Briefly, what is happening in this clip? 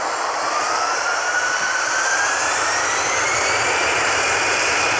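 Airliner's engines throttling up.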